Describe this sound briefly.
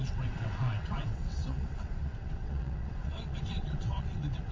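Steady low road and engine rumble heard from inside a car cruising on a freeway, with indistinct talking under it.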